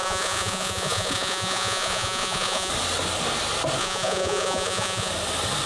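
Chicken curry frying in a pot, sizzling steadily while it is stirred with a wooden spatula, with a light knock of the spatula about four seconds in.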